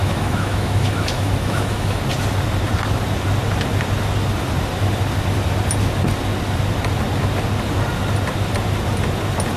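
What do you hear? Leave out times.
Scattered light metallic clicks and taps as metal bimini top bows and their jaw-slide fittings are handled and fitted together, over a steady low hum.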